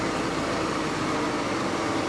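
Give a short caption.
Jenz HEM 561 Z wood chipper running steadily with a wavering hum as its crane handles wood, heard from the operator's cab.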